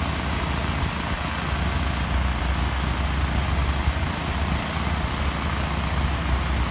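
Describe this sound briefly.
Steady low rumble of heavy construction machinery running on a quarry work site, with no distinct knocks or changes.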